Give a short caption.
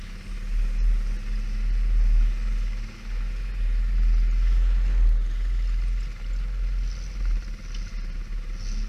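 ATV engine running while riding along a dirt trail.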